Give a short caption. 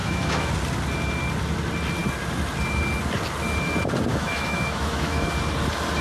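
Diesel road rollers running on a paving site.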